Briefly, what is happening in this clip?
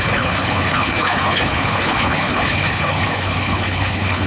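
Fiat Kobelco EX355 crawler excavator's diesel engine running steadily as it works.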